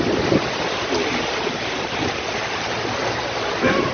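Steady rush of water and wind noise aboard a moving river cruise boat.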